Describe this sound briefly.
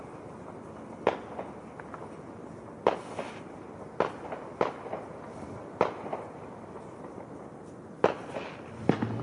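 Fireworks and firecrackers going off.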